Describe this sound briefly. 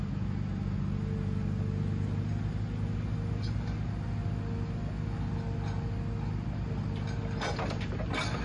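Forestry forwarder's diesel engine running steadily while its hydraulic log crane works, with a fainter higher tone that comes and goes.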